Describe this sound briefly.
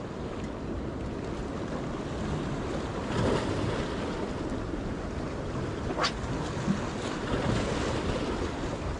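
Sea surf washing against jetty rocks, with wind buffeting the microphone.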